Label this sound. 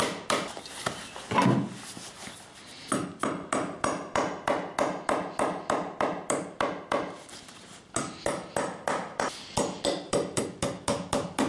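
rasp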